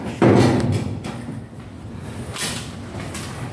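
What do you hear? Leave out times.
Irregular clicks, knocks and scraping of a white plastic cover strip being pressed by hand into a recessed aluminium LED profile.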